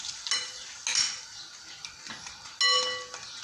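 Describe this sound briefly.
Metal fork and spoon clinking and scraping against a glass plate as fried zlabia is turned in honey: a scattered series of sharp clinks.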